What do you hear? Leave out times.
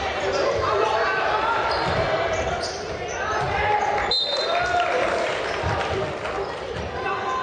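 Basketball game on a wooden gym floor: the ball bouncing and players' shoes knocking on the court, with many voices calling and shouting, echoing in the large hall.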